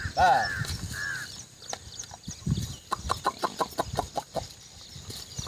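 Chicken clucking: a few drawn-out calls at the start, then a quick run of short clucks, about six a second, a little past halfway.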